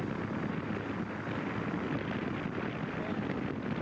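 Wind buffeting a camcorder microphone over a steady low engine drone, as from a tour boat's motor.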